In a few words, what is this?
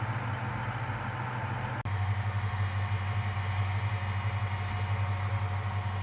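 autocannon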